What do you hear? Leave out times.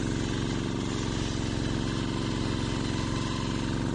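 Homemade engine-driven circular sawmill ripping a waru (sea hibiscus) log: a steady engine drone under the blade's continuous cutting hiss.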